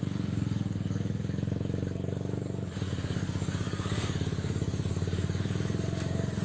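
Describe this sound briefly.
A blue bajaj auto rickshaw's small engine idling and running close by with a steady rapid pulse, mixed with motorcycle engines around it.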